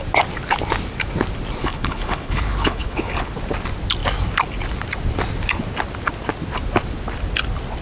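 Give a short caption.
A person eating braised kimchi with pork belly.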